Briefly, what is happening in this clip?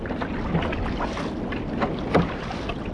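Water splashing and slapping around a one-person outrigger canoe, with irregular sharp splashes from the paddle strokes.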